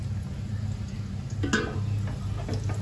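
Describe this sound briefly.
Stovetop cooking: a steady low hum.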